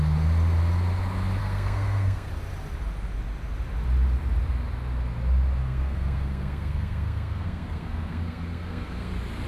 Jianguo N. Rd., Taipei - walking on the Road
walking on the Road, Traffic Sound, Motorcycle Sound, Pedestrians on the road, Binaural recordings, Zoom H4n+ Soundman OKM II